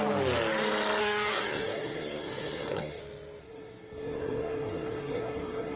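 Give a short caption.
Subaru 3.3-litre flat-six engine and pusher propeller of a Cozy Mark IV RG canard aircraft in flight, making two flybys. In the first, the engine note slowly drops in pitch as the aircraft draws away.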